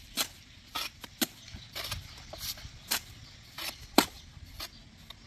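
A mason's steel trowel scooping mortar from a metal wheelbarrow and laying it along a straightedge: irregular scrapes and sharp clinks of the trowel, the loudest a sharp knock about three-quarters of the way through.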